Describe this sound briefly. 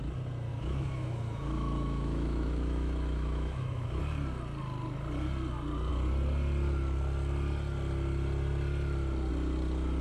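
Yamaha dual-sport motorcycle engine pulling up a steep, slippery dirt trail, its revs rising and falling as the rider works the throttle.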